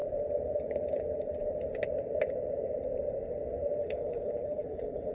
hypdrophone under Weymouth pier. Not sure what the haunting sound is, possible it is the sound of cars driving off the pier and onto the ferry.
Weymouth, Dorset, UK, 31 July 2010